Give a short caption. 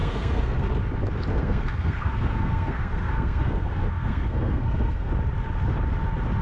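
Wind rushing over a bike-mounted camera's microphone on a road bike moving at race speed, a steady rumbling noise with a thin constant whistle running through it.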